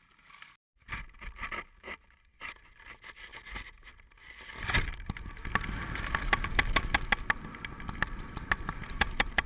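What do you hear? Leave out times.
Wind buffeting the microphone of a camera hung from a kite line.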